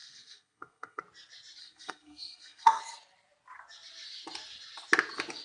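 A cup and a plastic bottle being handled on a countertop: light clicks and taps as the cup meets the bottle's neck while the thick sanitizer is poured in, a sharp knock about halfway through, and a quick cluster of clicks near the end.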